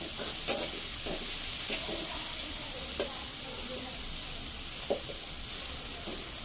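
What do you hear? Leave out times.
Chopped tomatoes sizzling in oil in a two-handled metal kadai while a metal spatula stirs and scrapes them.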